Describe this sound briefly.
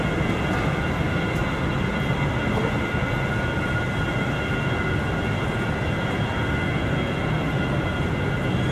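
Steady low city rumble with several steady high-pitched tones held throughout, of the kind PANN takes for trains.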